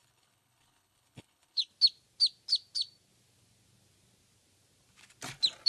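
Newborn Muscovy duckling peeping: five short peeps in quick succession, each sliding down in pitch. Near the end come a few knocks and the peeping starts up again.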